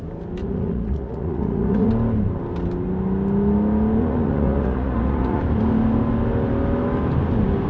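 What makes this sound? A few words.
car engine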